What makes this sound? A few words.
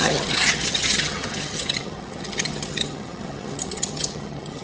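piping bag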